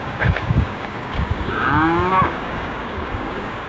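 A young cow gives one short, fairly faint moo about two seconds in, its pitch rising and then falling.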